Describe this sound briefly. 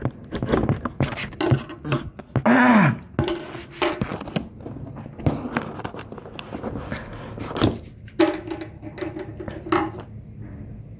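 Cardboard laptop box being worked open by hand: scattered scrapes, taps, rustles and tearing of cardboard and packaging.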